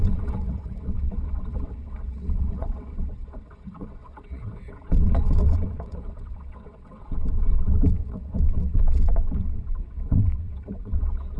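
Water sloshing and slapping against a fishing kayak's hull, with an uneven low rumble and a sharp knock about five seconds in, followed by a few heavier surges.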